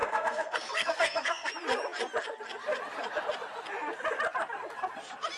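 A group of people laughing and giggling loudly, with quick repeated bursts of laughter and no clear words.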